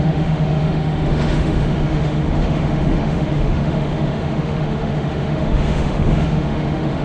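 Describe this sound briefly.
Scania L94UB single-deck bus heard from inside the rear of the saloon while driving: a steady engine and drivetrain drone with a low hum. Four sharp knocks cut through it at intervals.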